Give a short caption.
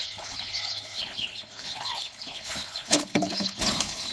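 Small birds chirping again and again.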